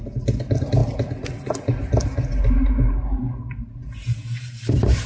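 A small hand screwdriver tightening a screw into the plastic cover of a Canon 337 toner cartridge: a run of small scratchy clicks over a low hum, then one louder knock about four and a half seconds in.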